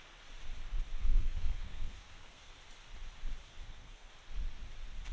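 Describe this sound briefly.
Wind buffeting the microphone in gusts: a low rumble that swells and eases several times.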